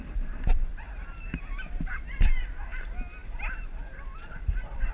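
Harnessed sled huskies whining, with many short rising and falling high-pitched calls, while the team stands waiting. Two sharp knocks, about a half and two and a half seconds in.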